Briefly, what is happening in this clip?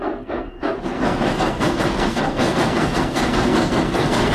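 Virginia & Truckee No. 29, a 2-8-0 steam locomotive, working hard as it pulls a freight train: a fast, steady beat of exhaust chuffs.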